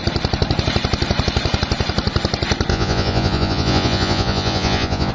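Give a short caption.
Homemade circular table saw ripping teak into rafters, with its drive engine running steadily on a fast, even pulsing beat under the blade's cutting noise.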